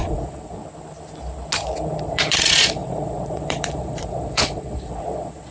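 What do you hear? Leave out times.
Small plastic slime pots being handled and opened: a string of sharp clicks and taps of plastic lids and containers, with a couple of brief scratchy noises.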